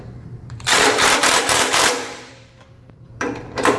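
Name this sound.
impact driver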